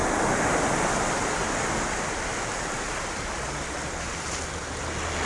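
Small waves washing onto a sandy beach in a steady hiss, swelling over the first couple of seconds and then easing off.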